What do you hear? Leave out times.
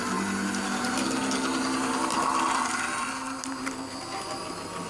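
Small electric motor of a motorised HO-scale model tram whining steadily as it runs along the track, with occasional light clicks.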